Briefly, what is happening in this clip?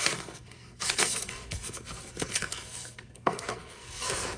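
Pokémon trading cards being handled: a series of short rustles and scrapes as the cards are shuffled and slid against each other.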